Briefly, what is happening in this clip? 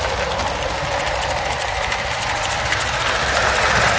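Hornby OO gauge live steam model of an LNER A4 Pacific running along a garden track with its coaches.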